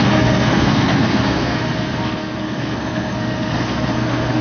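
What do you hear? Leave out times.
Combine harvester running steadily while harvesting.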